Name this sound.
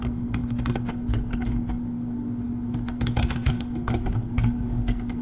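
carving knife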